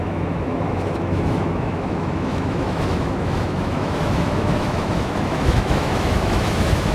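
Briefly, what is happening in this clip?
Wind buffeting the microphone with a steady low rumble while riding an electric bike along at speed.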